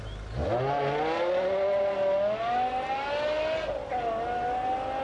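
BMW M5 E60's naturally aspirated 5.0-litre S85 V10 accelerating away. The exhaust note rises sharply about half a second in and holds high. It drops in pitch briefly about four seconds in, then carries on steady.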